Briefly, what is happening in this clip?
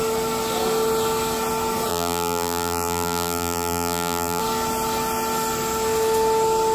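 Vacuum cleaner running steadily with a constant whine over a rushing hiss, its hose end sucking dust from foam air-conditioner filter pads.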